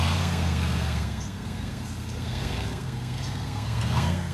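Rock crawler buggy's engine revving hard as it climbs a steep rock ledge: a loud burst at the start that eases off after about a second, then builds again near the end.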